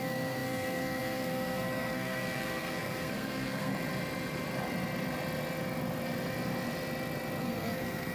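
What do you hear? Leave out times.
Scale radio-controlled model helicopter flying, its drivetrain and rotors giving a steady whine whose pitch barely changes.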